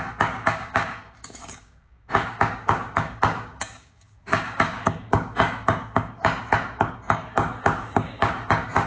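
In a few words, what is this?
cleaver chopping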